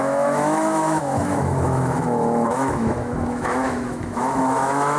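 BMW E30 rally car engine revving hard under acceleration. The pitch climbs and then drops back a few times as the driver shifts or lifts off.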